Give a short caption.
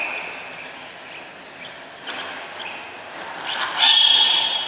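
Parrots calling.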